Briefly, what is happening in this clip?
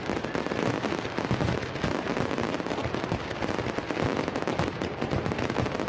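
Fireworks finale barrage heard from close beneath: shells bursting in dense, unbroken succession, many bangs overlapping with no pause.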